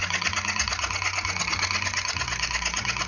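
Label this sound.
Stirling engine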